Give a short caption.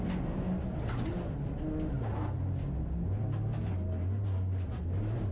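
Rallycross car's engine heard from inside the cabin.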